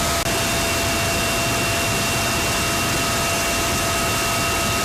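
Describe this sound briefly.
Military helicopter in flight, heard from inside the cabin: a loud steady rush of rotor and engine noise with steady high turbine whine tones.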